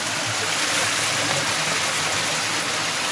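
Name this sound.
rushing noise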